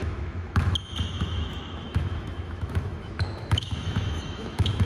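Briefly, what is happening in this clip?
A basketball dribbled on a hardwood gym floor in quick, irregular bounces.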